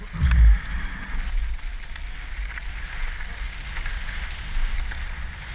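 Mountain bike riding fast down a loose gravel forest track, heard from a helmet camera: a steady rush of tyres over gravel with small rattles and clicks, and wind rumbling on the microphone, loudest in a heavy low buffet about half a second in.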